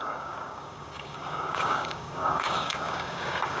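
Half-inch click-type torque wrench set to 75 foot-pounds on a lower shock bolt: several sharp metallic clicks in the second half, the wrench signalling that the set torque has been reached. A faint steady hum runs underneath.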